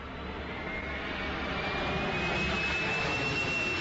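Jet airliner on final approach to land, coming in low toward the listener: the engines' roar grows steadily louder, with a high whine climbing in pitch above it.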